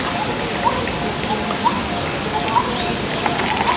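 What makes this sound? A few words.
animal calls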